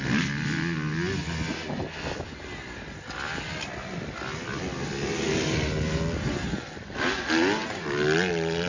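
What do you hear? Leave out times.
Motocross dirt bike engines revving as they ride a dirt track. The pitch repeatedly climbs and falls off as the riders open and close the throttle, loudest as they pass close.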